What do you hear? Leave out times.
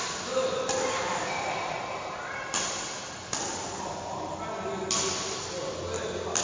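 A badminton rally.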